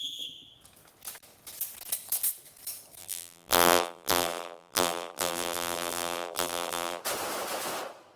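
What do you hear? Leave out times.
Rapid-fire 9 mm pistol gunshots from several shooters on a firing line, loud and irregular, sometimes in quick runs, each with an echoing tail.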